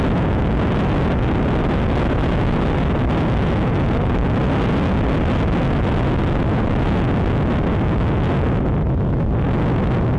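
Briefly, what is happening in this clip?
Kawasaki KX250F four-stroke single-cylinder motocross engine revving hard under acceleration, rising and falling with the throttle and easing off briefly several times, with wind rushing over the onboard microphone. Very loud throughout.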